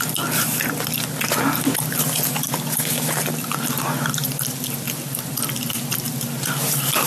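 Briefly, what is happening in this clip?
Gum chewing close to the microphone, with many irregular sharp clicks, while paper sticker sheets are handled.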